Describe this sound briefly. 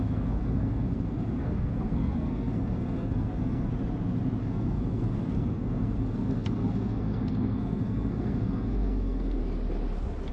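Steady low drone of an excursion boat's engine heard on board, with faint voices in the background.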